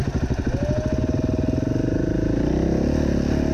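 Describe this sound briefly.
KTM EXC-F four-stroke enduro motorcycle engine running under the rider, its pitch rising and falling with throttle and gear changes.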